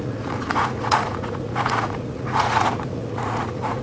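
Plastic layers of a six-layer Royal Pyraminx twisty puzzle being turned by hand: a series of about six short plastic scrapes and clicks as the pieces slide past each other.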